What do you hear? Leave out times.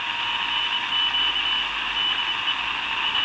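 Audio of a homebrew DDS-controlled 40 m SSB receiver tuned in LSB near the Morse (CW) end of the band.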